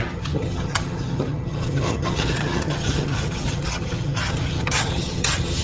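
Scissors cutting along a drafted line through a large sheet of graph-paper pattern paper: a steady quiet cutting sound with a few faint clicks.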